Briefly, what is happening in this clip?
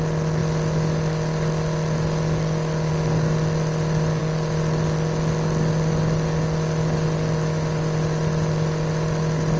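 Electric motor and propeller of an AXN Floater foam RC plane running steadily in flight, a constant whine over rushing air heard from a camera on the airframe.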